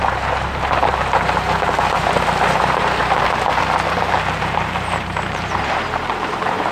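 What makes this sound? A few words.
car engine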